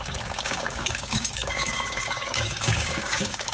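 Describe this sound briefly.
Tap water running and splashing into a plastic bowl of iced water in a stainless steel sink, with freshly boiled crayfish tipped in from a pot, clicking and knocking.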